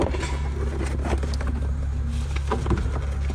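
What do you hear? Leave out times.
Several clicks and knocks of plastic dashboard trim being handled as the glove box is taken out.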